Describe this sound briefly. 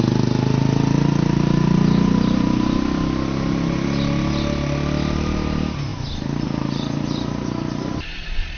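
Sinnis Bomber 125's air-cooled four-stroke single-cylinder engine running as the bike is ridden, its pitch rising and falling.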